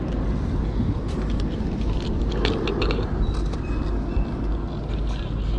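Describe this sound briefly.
BMX bike rolling on skatepark concrete.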